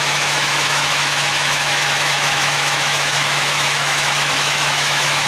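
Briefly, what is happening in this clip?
Coffee cherry processing machinery, a motor-driven bucket elevator and conveyors, running steadily: a constant low hum under an even mechanical whir.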